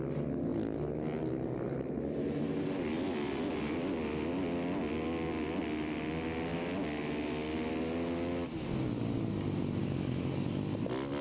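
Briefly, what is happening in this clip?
Dirt-track racing motorcycles, their engines rising and falling in pitch again and again as riders open and close the throttle through the corners.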